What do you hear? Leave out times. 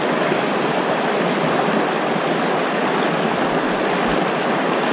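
Steady rush of flowing river water.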